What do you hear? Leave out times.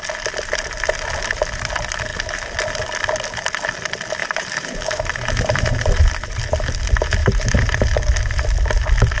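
Underwater sound over a coral reef as picked up by an action camera: a steady water hiss with many small crackling clicks.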